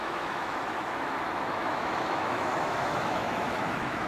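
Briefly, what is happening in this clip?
Boeing 747-8F freighter's four GEnx-2B turbofan engines running at high power on the takeoff roll.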